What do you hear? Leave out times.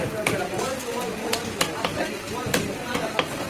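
Large knife chopping and cutting through a rohu fish on a wooden log chopping block: sharp, irregular knocks of the blade into the wood, over indistinct voices.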